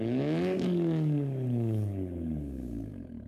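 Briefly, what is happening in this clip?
2004 Saab 9-3 sedan's engine heard at the twin exhaust tips, idling steadily.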